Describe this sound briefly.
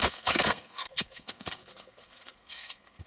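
Machete working green bamboo.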